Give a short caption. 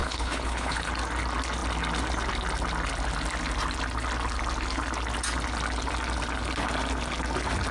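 Chicken afritada stew simmering in a frying pan, its tomato sauce bubbling with a steady hiss and many small scattered pops.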